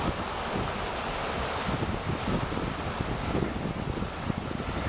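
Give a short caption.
Glacial river water rushing and wind buffeting the microphone, while a heavy MAN 8x8 truck wades slowly through the shallow river. Rushing noise with irregular low gusting throughout; no clear engine note stands out.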